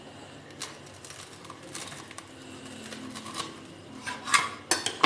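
A knife cutting through crisp toasted sandwich bread on a steel plate: scattered crunches of the toast crust with light clicks of the blade against the plate, louder near the end.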